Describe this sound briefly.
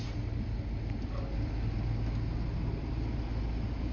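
Diesel engines of heavy road-construction machinery running under load with a deep, steady rumble.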